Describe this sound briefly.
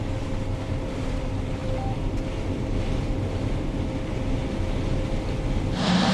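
John Deere T670i tracked combine harvester running while threshing grain corn.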